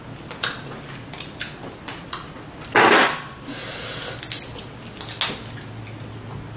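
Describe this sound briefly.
Close-miked eating and handling of boiled lobster legs: scattered sharp clicks and cracks of shell.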